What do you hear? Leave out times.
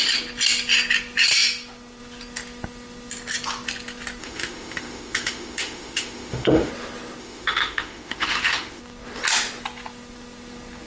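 Steel parts of a stainless CZ 75 B pistol clicking and clinking as the stripped slide, barrel and recoil spring are handled and the pistol is put back together.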